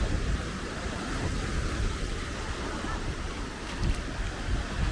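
Wind buffeting the microphone in a low rumble over small waves breaking and washing up the shore.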